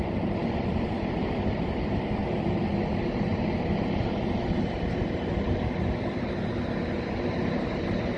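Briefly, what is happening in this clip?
Northern passenger train running in alongside the platform.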